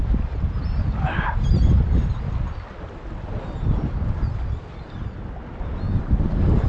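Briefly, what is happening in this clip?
Wind gusting on the microphone over small waves washing around the rocks at the shoreline.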